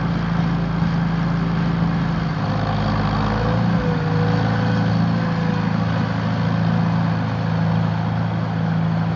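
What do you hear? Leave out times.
Farmall H tractor's four-cylinder gas engine running steadily.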